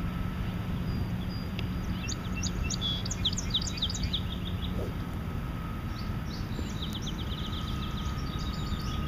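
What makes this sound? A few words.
bird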